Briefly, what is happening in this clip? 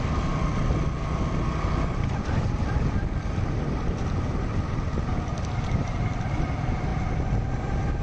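Motorcycle riding on a wet road: the engine note rising and falling with speed over a steady heavy low rumble, with the hiss of tyres on wet tarmac.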